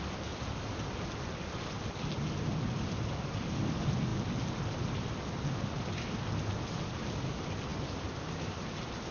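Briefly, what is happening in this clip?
Steady rain falling.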